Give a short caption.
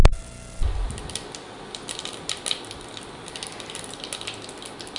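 Cumin seeds crackling in hot oil in a pressure cooker, a fast scatter of small pops.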